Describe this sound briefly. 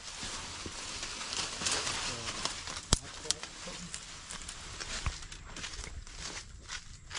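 Footsteps pushing through tall weeds, brush and dry leaf litter: a continuous rustling and crackling of plants against legs and camera, with a couple of sharp twig snaps.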